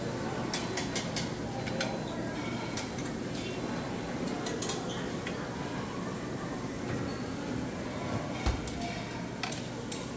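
Busy buffet dining-room ambience: a steady din of crowd chatter with scattered clicks and clinks of serving utensils and dishes, and one sharp knock near the end.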